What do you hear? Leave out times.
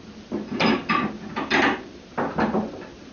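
Irregular metal clicks and clanks as the mechanism of a homemade motorcycle lift is worked by hand to raise it.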